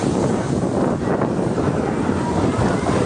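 Mine-train roller coaster cars of Big Thunder Mountain Railroad rolling slowly along the track, a steady noise without distinct clacks.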